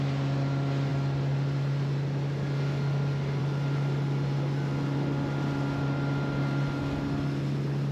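Boat engine running steadily while the boat is underway: a constant low drone that holds one pitch, over a steady rush of wind and water noise.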